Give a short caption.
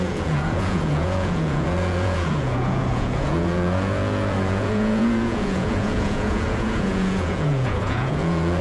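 Lexus IS200 rallycross car's engine heard from inside the cockpit, revving up and falling back repeatedly through gear changes and corners.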